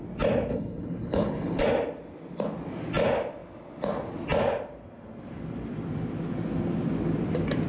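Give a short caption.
Hammer blows on a steel bearing race driver, seating a new bearing race into a mower's front wheel hub.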